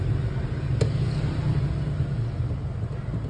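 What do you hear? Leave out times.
Steady low background rumble.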